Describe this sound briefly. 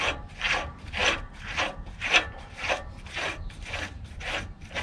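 Steel clinking and scraping as the axle nuts and keyed lock washer are worked off a heavy truck's rear wheel hub.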